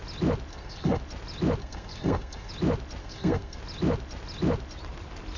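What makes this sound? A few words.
footsteps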